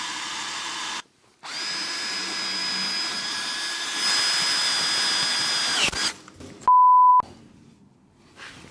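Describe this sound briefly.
Power drill-driver running in two steady runs.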